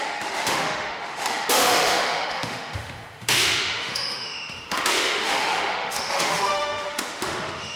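Squash ball being volleyed with a racket against the front wall in a reverberant court: a sharp hit about every second or so, each ringing on in the hall. Short high squeaks of court shoes on the floor come between the hits.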